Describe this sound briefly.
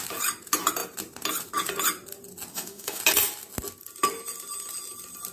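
Steel spoon scraping and clinking against a small pan while stirring cumin seeds as they dry-roast.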